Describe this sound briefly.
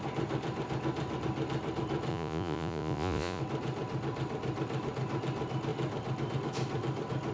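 CNY E900 computerized embroidery machine stitching steadily at speed, its needle running in an even rapid rhythm while the hoop is moved through a lettering design.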